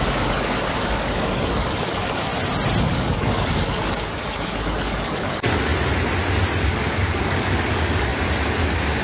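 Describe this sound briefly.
Floodwater rushing and heavy rain falling.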